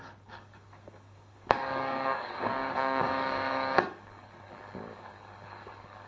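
Tesla Symfonic 603-A valve radio being tuned: faint tuning noise, then about two seconds in a loud steady sound of many held tones breaks in with a click, lasts about two seconds and cuts off with another click, leaving a low hiss and a steady low hum from the set.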